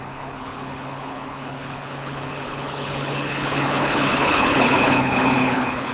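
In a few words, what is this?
helicopter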